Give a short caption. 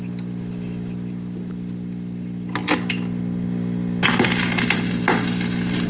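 Vinyl record lead-in on a turntable: a steady electrical hum.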